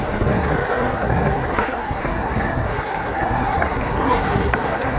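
Wind buffeting an action camera's microphone while riding a bicycle, with a steady low rumble of tyres on the bike path and a few faint ticks.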